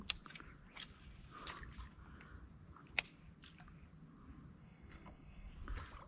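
Insects buzzing steadily and thinly in the mangroves, with a few sharp clicks on top, the loudest about three seconds in.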